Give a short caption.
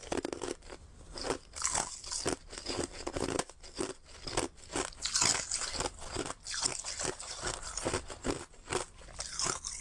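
Chunks of ice being bitten and chewed.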